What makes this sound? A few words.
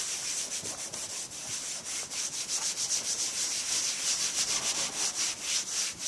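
wiping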